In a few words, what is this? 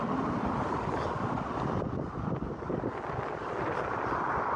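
road traffic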